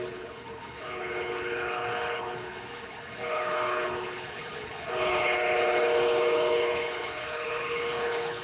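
Recorded chord horn from an MTH RailKing O-scale model locomotive's onboard sound system, sounding in repeated blasts: one ending just after the start, then a long blast, a short one, and a long, loudest one that stops shortly before the end.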